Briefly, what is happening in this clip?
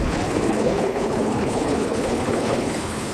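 Water truck's PTO-driven pump spraying water from its front spray heads: a steady rushing hiss of water on gravel over the running Cummins ISC diesel engine.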